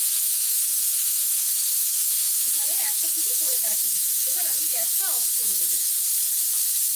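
Pressure cooker whistling: a loud, steady jet of steam hissing out from under the weight on the lid vent, the whistle that shows the cooker has come up to full pressure. The hiss cuts off suddenly at the end.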